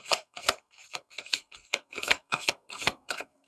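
A tarot card deck being shuffled by hand: a quick, even run of short card rasps, about three to four a second.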